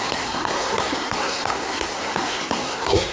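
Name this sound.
applause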